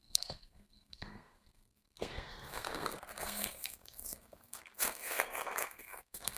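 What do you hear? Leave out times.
Plant packaging being crinkled and pulled off a potted plant as it comes out of its shipping box: a few light clicks.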